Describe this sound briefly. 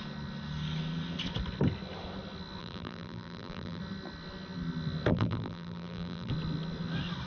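Four sharp knocks inside a small fishing boat at uneven intervals.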